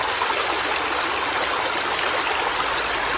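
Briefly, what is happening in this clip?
Rainwater flooding a street, rushing and churning steadily over the pavement and a step after heavy rain.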